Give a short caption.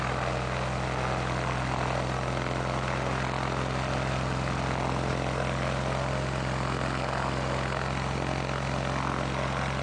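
Cessna 182's six-cylinder piston engine and propeller running steadily on the ground, a steady drone.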